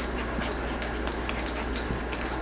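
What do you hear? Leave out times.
Two poodles play-wrestling on a couch.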